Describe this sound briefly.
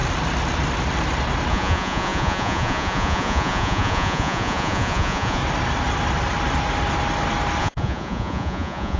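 Steady rumble and hiss of parked semi trucks idling.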